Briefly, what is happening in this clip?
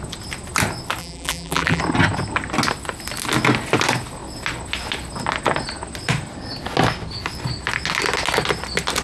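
Plastic and rubber moisture barrier being peeled off a car door's inner frame, pulling free of its sticky adhesive: irregular crackling and sharp clicks of the sheet coming away.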